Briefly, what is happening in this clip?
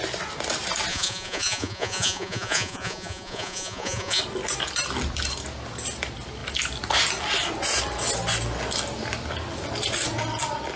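Chopsticks clicking and scraping against a glazed ceramic bowl as rice and greens are picked up, in many sharp, irregular clicks.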